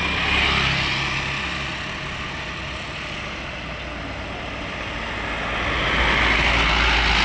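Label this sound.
road traffic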